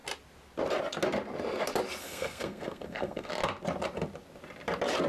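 Small hard-plastic Beyblade parts clicking and rattling as they are handled and taken out of a clear plastic blister tray, with the tray crinkling. A couple of light clicks come first, then a steady run of clicks and crinkles from about a second in.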